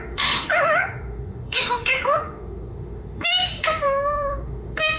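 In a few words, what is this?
parakeet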